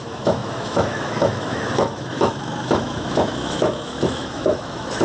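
Meat cleaver chopping beef on a wooden log chopping block, striking steadily about twice a second.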